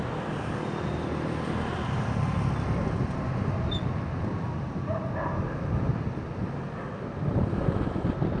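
Steady road traffic noise, with wind rumbling on the microphone of a camera mounted on a moving bicycle.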